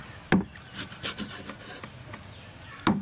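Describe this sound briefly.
Knife cutting and scraping through a stingray's tough skin and flesh on a wooden chopping block.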